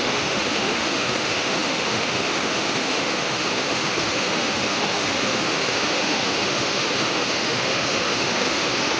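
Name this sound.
waterfall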